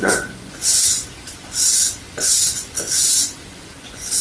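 Charcoal stick scratching across drawing paper in quick repeated strokes, about six short faint hisses, one every half second to a second.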